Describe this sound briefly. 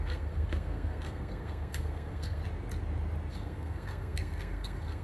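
Chewing with scattered wet mouth clicks from a person eating rice, fried cha-om omelette and pickled greens by hand, over a steady low hum.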